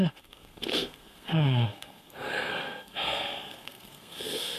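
A man's wordless vocal sounds: a few short grunts, then a loud groan falling in pitch about one and a half seconds in, followed by three heavy breaths.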